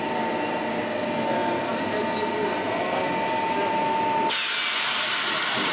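Storage-shelf beam roll forming machine running steadily, with a constant hum. About four seconds in, the hum stops and a loud hiss lasts about a second and a half.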